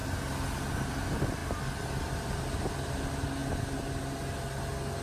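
Motorboat engine running steadily under way while towing, with the rush of water from its wake.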